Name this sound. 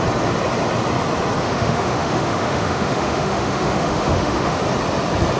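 stream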